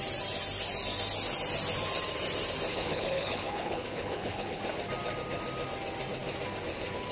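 Air hissing hard from a hose nozzle, cut off sharply about three and a half seconds in, after which a quieter steady noise carries on.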